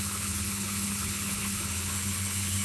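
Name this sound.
rotary tool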